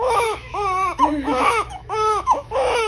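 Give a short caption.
Newborn baby crying: a string of short wails, about seven, one after another.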